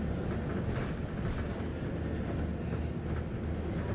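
Scania K280UB bus's 9.3-litre five-cylinder diesel running steadily, heard from inside the bus as a low rumble with light rattles and clicks from the body.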